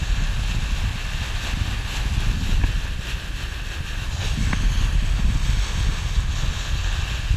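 Wind buffeting the camera microphone on a yacht under way: a steady low rumble that swells and fades, with a faint hiss above it.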